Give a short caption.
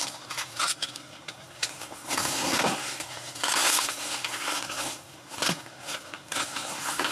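Handling noises.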